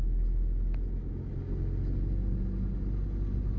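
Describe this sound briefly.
Car engine and road noise heard from inside the cabin while driving.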